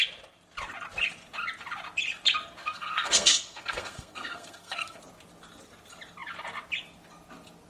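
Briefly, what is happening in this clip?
Pet budgerigars chattering.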